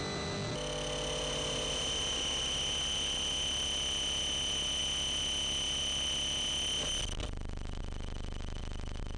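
Electromagnetic interference from a myki ticket vending machine, picked up by the coil of a home-built induction loop receiver. A steady high-pitched whine over a low hum changes about six and a half seconds in to a fine, rapid buzz.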